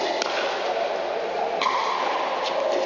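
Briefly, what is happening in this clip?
Pickleball paddles hitting a hard plastic pickleball back and forth in a rally.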